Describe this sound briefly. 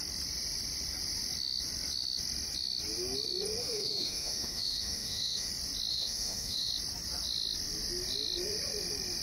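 Steady high drone of crickets and other insects in the bush.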